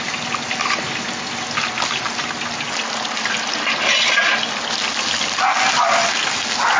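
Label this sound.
deep frying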